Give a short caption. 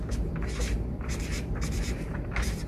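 Red felt-tip marker writing on chart paper: a run of short, scratchy strokes as a word is written out letter by letter.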